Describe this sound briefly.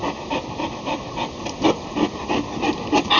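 Young Akita panting close by, with scattered soft clicks and rustles as it mouths and noses at a hand.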